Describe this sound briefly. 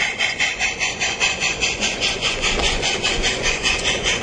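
Live-steam model Barclay 0-4-0 tank locomotive pulling away.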